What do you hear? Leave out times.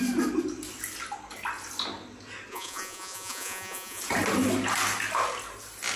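Water splashing and sloshing in a small plastic baby bathtub as a monkey is bathed with a handheld shower.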